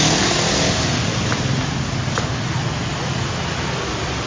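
Street traffic: a steady rumble of engines, with a vehicle going by loudest right at the start and then fading. Two sharp clicks come about one and a half and two and a half seconds in.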